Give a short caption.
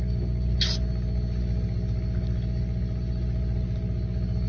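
A fishing boat's engine running steadily, a low even drone. A few sharp clicks sound now and then over it.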